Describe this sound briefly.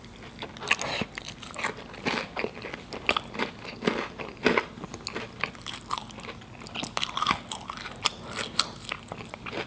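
Close-miked eating of a fried samosa dipped in sauce: crisp pastry crunching and wet chewing, a dense run of sharp crackly clicks that comes and goes in bouts.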